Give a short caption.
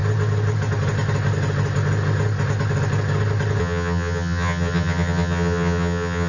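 1995 Arctic Cat ZR 700 snowmobile's two-stroke engine idling steadily.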